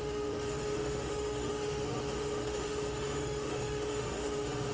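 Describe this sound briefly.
Boat engine running steadily under a constant low rumble.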